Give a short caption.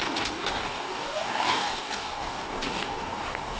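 Scattered light clicks and knocks of climbing gear and boots against a tree as a saddle hunter comes down his rope, over a faint steady outdoor background.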